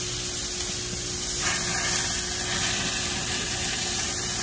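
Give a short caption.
Steaks sizzling on a gas grill as marinade juice is spooned over them, a steady hiss that swells several times as spoonfuls land on the hot meat and grates.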